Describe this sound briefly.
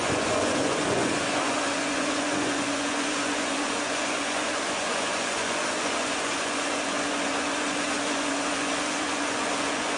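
Steady rushing noise on board a moving expedition ship, with a faint steady machinery hum underneath.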